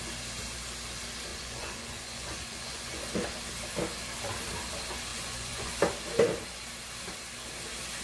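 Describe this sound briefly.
Shrimp and onions sizzling in oil in a pot, a steady hiss broken by a few sharp pops and clicks.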